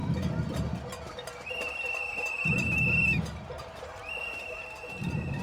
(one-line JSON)
{"title": "Französische Straße, Berlin, Deutschland - sounds of demonstration", "date": "2019-01-19 14:05:00", "description": "Berlin, Französische Straße, sounds of a demonstration against industrial agriculture, and for an ecological agricultural change\n(Sony PCM D50)", "latitude": "52.52", "longitude": "13.40", "altitude": "36", "timezone": "Europe/Berlin"}